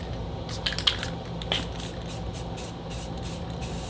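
Aerosol spray paint can hissing in a series of short sprays as flat black paint goes onto a PVC pipe.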